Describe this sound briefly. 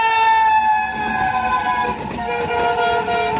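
Diesel locomotive horn giving several loud, chord-like blasts over the rumble of a passing passenger train.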